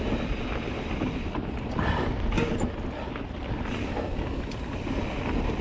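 Santa Cruz Tallboy mountain bike riding over rocky, chunky singletrack: steady tyre and trail noise with scattered clicks and rattles from the bike, and wind rumbling on the microphone.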